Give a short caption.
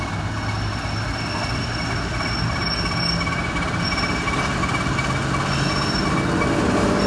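Diesel locomotive approaching slowly.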